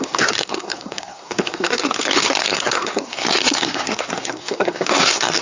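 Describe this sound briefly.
Korean pine branches and needles rustling and crackling as a long harvesting pole is pushed up through the tree's crown, with needles brushing close to the microphone.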